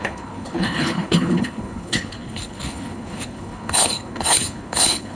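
Metal spatula cutting and scraping through the crisp, browned tahdig crust of Persian saffron rice, a dry crunching rasp. A few faint scrapes come about half a second in, then a run of about five sharp crunches near the end.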